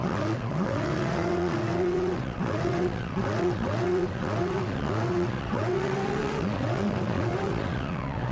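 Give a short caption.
Mega truck's engine run hard through a mud bog, heard from inside the cab.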